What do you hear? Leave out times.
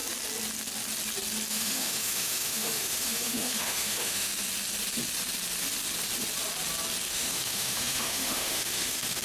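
Pork belly frying on a Korean barbecue grill plate: a steady sizzling hiss of fat cooking on the hot plate.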